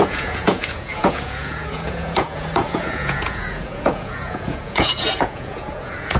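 A large fish knife chopping through a yellowfin tuna on a wooden block: about ten sharp, irregular knocks. The loudest, about five seconds in, is followed by a short high clatter.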